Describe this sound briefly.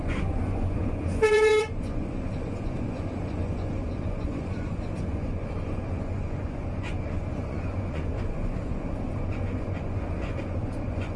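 Steady engine and road rumble heard inside a moving bus at highway speed.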